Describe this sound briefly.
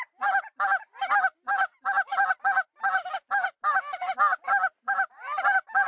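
A large flock of snow geese calling overhead: a dense, continuous chorus of high, rapid honks, broken by a few sudden short gaps.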